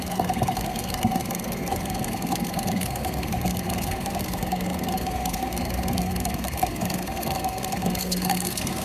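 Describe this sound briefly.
Hamster running in a plastic exercise wheel: the wheel spins with a faint steady whir, with light scattered ticks and rattles.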